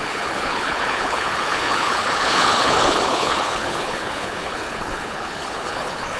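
Ocean surf washing through the shallows, with a wave breaking and rushing in, loudest about two and a half seconds in.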